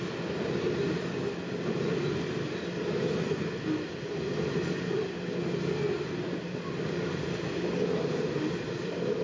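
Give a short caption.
Steam locomotive 5917 approaching and passing close beside the line.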